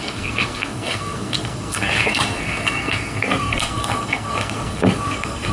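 Metal fork clicking and scraping against the inside of a glass pickle jar while spearing a pickle, a run of small ticks with two louder clinks near the end.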